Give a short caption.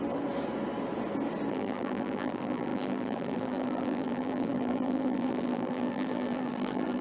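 Inside a Class 185 diesel multiple unit under way: a steady rumble of wheels on the rails and the underfloor diesel, with drawn-out whining tones that sink slowly in pitch as the train slows on its approach to a station.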